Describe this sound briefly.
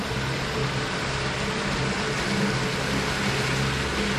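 A 115-horsepower outboard motor running at a steady speed, pushing the aluminum boat along, with water rushing and splashing along the hull and wind in the microphone.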